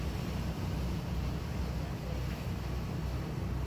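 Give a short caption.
Wind and churning water heard from a moving boat.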